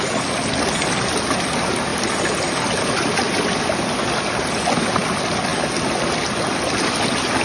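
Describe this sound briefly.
Creek water rushing steadily, with water sloshing in a plastic bucket as a sluice mat is rinsed out and the bucket is emptied into a gold pan.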